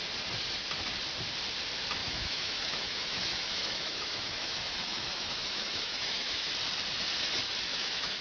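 Steam blowing off in a steady hiss from a jet low on the side of a narrow-gauge steam locomotive built in Germany in 1936, standing still.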